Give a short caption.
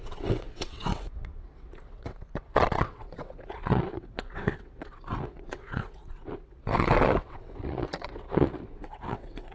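Close-up crunching and chewing of hard freezer frost, bite after bite with a dense crackle of breaking ice crystals.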